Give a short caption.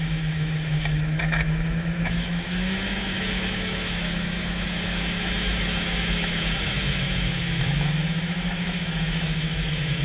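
Snowmobile engine running steadily at trail speed over a hiss of track and wind noise.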